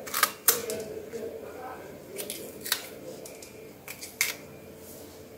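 Kitchen knife cutting into a crisp green bell pepper on a wooden cutting board, with the pepper being pulled apart to take out the seeds: faint, irregular crisp cuts and taps, about seven over a few seconds.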